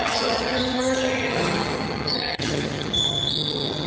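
Basketball bouncing on a gym floor among several players' voices, echoing in a large gymnasium, with a brief break about two and a half seconds in.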